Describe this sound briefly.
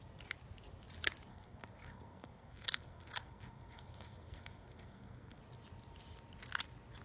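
An 8-week-old Bengal kitten biting and chewing a slice of fresh cucumber: irregular crisp, wet crunches, some in quick pairs or small clusters, with pauses between bites.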